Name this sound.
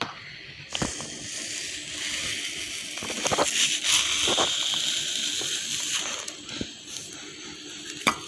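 ice cream scoop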